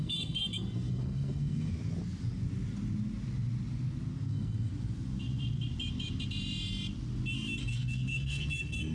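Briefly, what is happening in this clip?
Many motorcycles ride past at low speed, their engines running together. Horns honk over them.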